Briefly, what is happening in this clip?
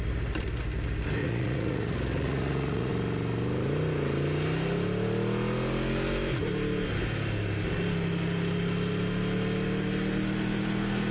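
Aprilia RSV4 1100 Factory's V4 engine with an Akrapovic exhaust, heard under way from on the bike: its pitch rises as it revs up and falls back repeatedly, holds steady through a long middle stretch.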